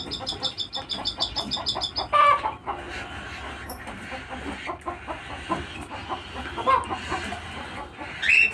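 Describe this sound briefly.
Aviary birds calling.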